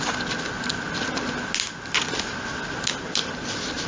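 Close-up small crafting sounds as fabric is worked on a miniature wicker basket: faint rustling with three sharp clicks, one about two seconds in and two close together near the end.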